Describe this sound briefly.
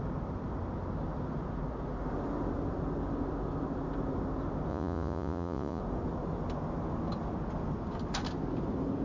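Semi truck's diesel engine idling steadily.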